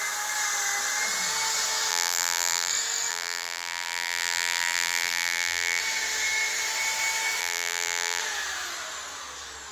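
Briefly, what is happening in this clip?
Electric drill boring into ceramic floor tile: a steady high motor whine over grinding.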